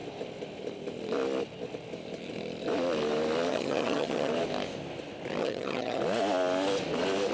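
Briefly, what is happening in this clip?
Dirt bike engine revving up and down over and over as the rider accelerates, shifts and rolls off the throttle for corners on a motocross track, heard close up from the rider's helmet.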